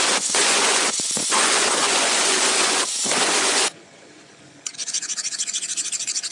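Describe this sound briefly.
Hand file scraping along a forged steel knife blade in repeated strokes.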